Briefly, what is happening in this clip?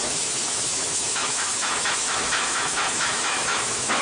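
Wire-fed gas-shielded (MIG/MAG) arc welding on steel plate: the arc gives a steady, loud hiss with a dense, fast crackle as a bead is laid.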